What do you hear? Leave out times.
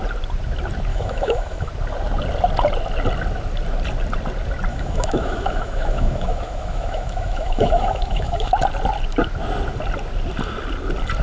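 Muffled water sloshing heard from underwater through a GoPro's sealed housing.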